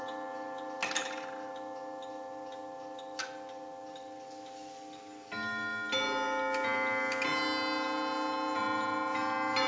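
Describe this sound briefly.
W&H triple-fusee mantel clock chiming on its bells and gongs. Struck notes ring on and fade slowly.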